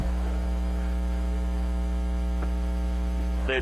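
Steady electrical mains hum in the sound system, a low, even drone, with a brief low thump just after the start and a faint tick about halfway through.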